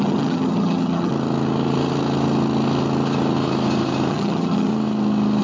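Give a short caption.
Scag Giant Vac leaf vacuum, driven by an 18 hp Briggs & Stratton Vanguard V-twin engine, running steadily at working speed while it sucks dry leaves through its 10-inch hose. The rush of air and leaves through the hose and impeller sits over the engine's drone, with small dips in loudness now and then.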